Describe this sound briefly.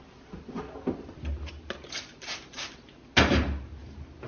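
Plastic refrigerator door bins and shelves being handled and wiped with a microfiber cloth: irregular knocks and clicks of plastic with cloth rubbing between them.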